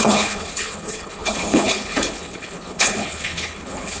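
A spatula stirs a dry, crumbly mix of crushed fried pappadam in an aluminium pot, scraping and knocking against the pot's side. Several sharp knocks come at irregular intervals.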